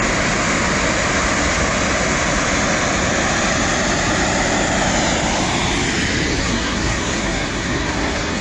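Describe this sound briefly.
Steady rush of a waterfall pouring over a wide rock ledge into a pool.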